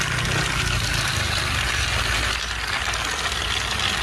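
Battery-powered toy trains running on plastic track: a steady whir from their small electric motors and gears.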